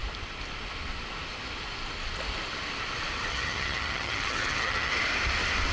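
River rapids rushing, growing steadily louder as the kayak closes in on the whitewater, over a low rumble.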